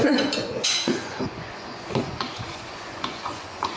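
A metal spoon stirring milk in a plastic measuring jug, with scattered light clinks and scrapes against the jug's sides.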